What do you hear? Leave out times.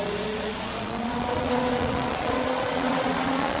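Ford Focus RS Mk2's tuned 2.5-litre turbocharged five-cylinder engine making a full-throttle pull on a hub dyno, at about 1010 bhp: the engine note climbs steadily through the revs under load.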